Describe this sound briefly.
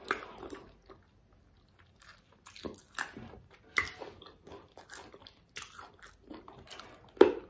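Close-miked chewing and biting of spicy sauced chicken feet: irregular crunches and wet mouth smacks with short pauses between them.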